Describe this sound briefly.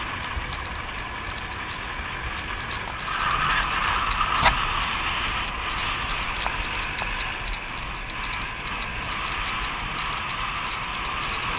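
Four-wheel drive driving along a sandy track: steady engine and driving noise.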